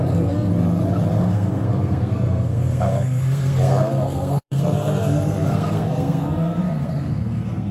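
Engines of several racing cars revving through a dirt-track bend, their pitch rising and falling as each car accelerates out of the corner. About halfway through, the sound drops out for an instant.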